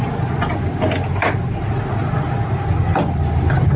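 A few sharp plastic clicks as a DeWalt hard plastic tool case is unlatched and opened, over a steady low hum.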